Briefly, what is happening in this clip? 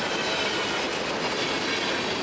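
Freight train of flatcars loaded with trash containers rolling steadily past: steel wheels rumbling on the rails with faint clicks over the rail joints, and a wavering high squeal from the wheels.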